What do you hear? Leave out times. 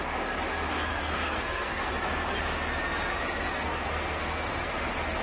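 Class 66 diesel locomotive running light, approaching slowly with a steady low engine drone, and faint wheel squeal from the curved track.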